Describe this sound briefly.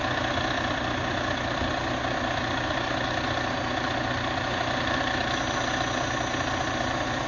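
A heavy truck engine idling steadily.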